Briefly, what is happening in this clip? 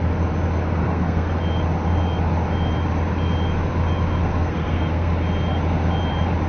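Steady low diesel engine hum of heavy earthmoving machinery.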